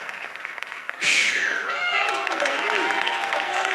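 Congregation starts applauding about a second in, with scattered voices calling out over the clapping.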